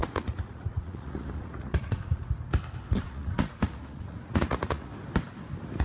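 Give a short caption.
Aerial firework shells bursting one after another during a fireworks display: a steady run of sharp bangs and cracks, some in quick clusters, over a low rumble.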